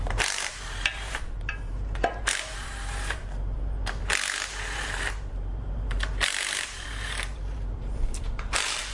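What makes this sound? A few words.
power tool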